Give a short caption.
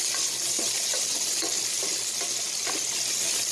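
Chopped red onion sizzling as it sautés with garlic in hot oil in a pot.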